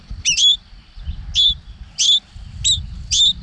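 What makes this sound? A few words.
baby bird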